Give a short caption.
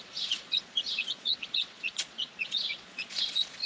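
A group of ten-day-old chicks peeping: many short, high peeps in quick, irregular succession as they feed.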